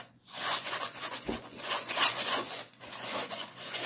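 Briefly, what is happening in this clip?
Wire whisk scraping against a stainless steel mesh sieve in repeated scratchy strokes, working lumps of crepe batter through the mesh.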